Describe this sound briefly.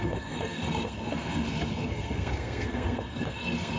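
Finnish Intercity passenger coaches rolling past as the train pulls out of the station, a steady loud rumble with wheels clacking irregularly over rail joints and points.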